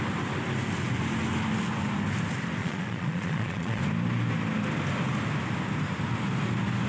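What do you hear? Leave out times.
Road traffic.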